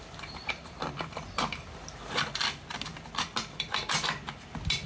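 Irregular light clicks and taps of a number plate being handled and pressed against a chrome side-mount bracket, fitted over its mounting screws.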